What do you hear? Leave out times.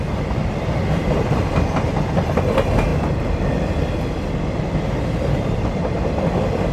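Empty Railbox boxcars of a freight train rolling past.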